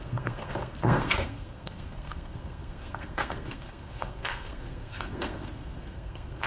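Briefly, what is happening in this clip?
Tarot cards being shuffled by hand: quiet, scattered card flicks and taps.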